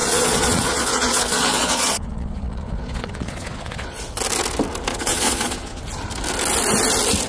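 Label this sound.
pouring feed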